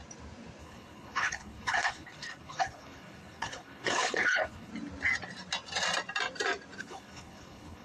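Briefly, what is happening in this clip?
A hard tool scraping and clinking against a concrete floor in short, irregular strokes.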